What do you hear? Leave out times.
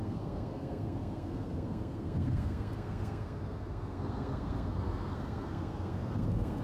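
Steady low road and engine noise heard from inside a vehicle travelling at speed on an expressway, with a few brief thumps.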